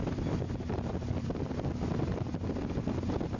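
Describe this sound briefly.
Wind rushing over the microphone on a touring motorcycle riding at road speed, with the engine and tyre noise running steadily underneath.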